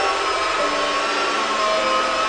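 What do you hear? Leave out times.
Electric rotary polisher running steadily at speed on wet car glass, polishing out scratches with cerium oxide powder and water; an even, high motor whine.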